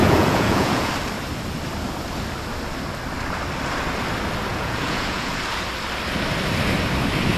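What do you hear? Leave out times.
Small Pacific Ocean surf breaking and washing up the sand, a continuous wash that swells and ebbs.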